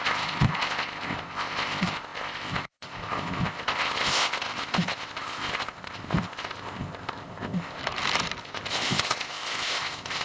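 Wind-driven hurricane rain pattering and crackling against a window pane, with gusts of wind swelling the noise twice.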